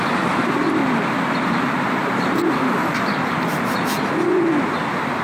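Feral pigeon cooing: three low, rounded coos about two seconds apart, from a male puffed up in his bowing courtship display. A steady background hiss runs underneath.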